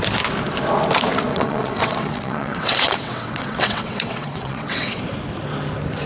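Footsteps crunching on gravel, with a few sharp clicks and scrapes, the loudest about two and a half seconds in.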